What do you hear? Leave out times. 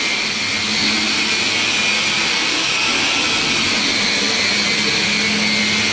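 Long-reach drywall sander (girafe) running steadily with a high motor whine over a rushing noise, its 180-grit disc smoothing the finish coat of joint compound on plasterboard tape joints.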